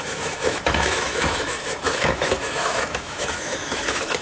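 Light handling noise of a hexagonal card plinth frame being pressed and handled: scattered soft taps, clicks and scrapes of card against card and the tabletop, a little louder about a second in and again past two seconds.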